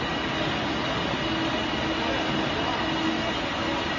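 Two coupled TransPennine Express Class 397 electric multiple units running along the platform: a steady rolling rumble of wheels and running gear, with a hum that comes and goes.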